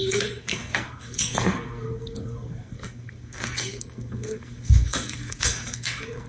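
Close-up mouth sounds of eating sauced seafood: wet sucking, lip smacks and chewing, heard as a string of sharp clicks and snaps. There is a dull low bump about four and a half seconds in.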